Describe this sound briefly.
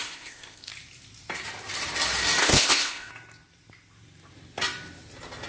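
Homemade steam-powered water pump cycling.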